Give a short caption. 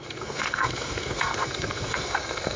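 Wind buffeting the microphone over a low rumble, with water lapping and scattered sharp clicks and knocks from handling the rod and kayak.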